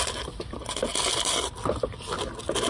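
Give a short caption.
Small decorative pebbles poured from a plastic scoop onto the potting mix around a succulent and worked in by gloved hands: irregular clicking, crunching rattles of stone on stone and plastic.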